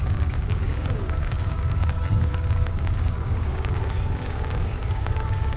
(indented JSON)
{
  "title": "pond, Kodai-ji zen garden, Kyoto - golden umbrella, borrowed, and left for another to borrow",
  "date": "2014-11-09 12:55:00",
  "description": "garden sonority, light rain",
  "latitude": "35.00",
  "longitude": "135.78",
  "altitude": "75",
  "timezone": "Asia/Tokyo"
}